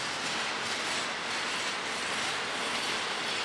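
Double-stack intermodal well cars of a Florida East Coast freight train rolling past, a steady noise of steel wheels on rail. There is one brief, sharp high-pitched screech just after the start.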